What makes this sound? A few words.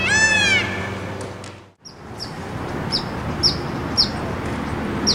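peacock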